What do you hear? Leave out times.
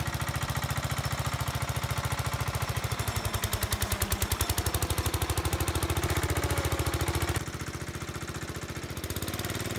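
MTD 990 lawn tractor's small air-cooled gasoline engine running hard, with a rapid clattering knock like a diesel, which it is not supposed to have; it is running on stale, cloudy gasoline.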